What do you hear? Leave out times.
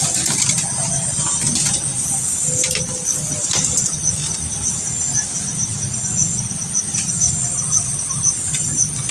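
Insects chirping steadily in a high, evenly pulsing trill, over a low steady rumble, with a few light knocks now and then.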